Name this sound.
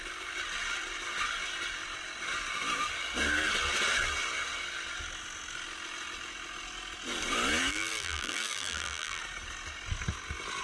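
dirt bike engine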